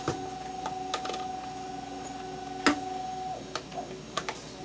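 OTIMA SAB11237 PTZ speed dome camera's pan-tilt drive motor whining at a steady pitch as the camera turns inside its dome, stopping about three and a half seconds in. Scattered clicks throughout, one sharper click just before the motor stops.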